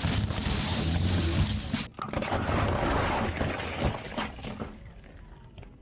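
Full aluminium cans of cola crushed one after another under a car tyre: dense crackling and crumpling metal as the cans burst, with a loud hiss of fizzing soda spraying out. There is a short break about one and a half seconds in, and the sound dies down over the last couple of seconds.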